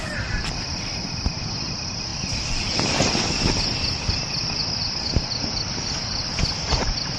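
Night insects chirring in a steady high-pitched trill. A second, pulsing insect call joins about three seconds in, and a few faint knocks sound now and then.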